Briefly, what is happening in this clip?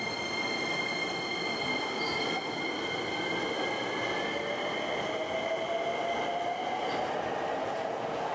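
Hankyu 9300 series electric train pulling out of the station. The whine of its inverter-driven traction motors rises in pitch as it gathers speed, with wheel and rail noise as the cars run past.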